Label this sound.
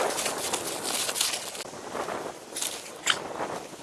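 rustling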